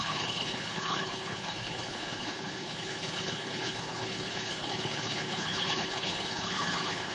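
Passenger train standing at a station platform, its engine or traction equipment running with a steady, even hum.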